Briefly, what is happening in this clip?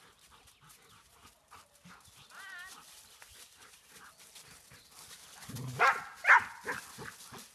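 Shepherd dogs barking in play.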